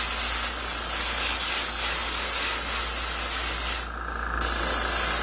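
Double-action airbrush hissing steadily as it sprays paint onto a model part. The hiss stops for about half a second around four seconds in, then starts again.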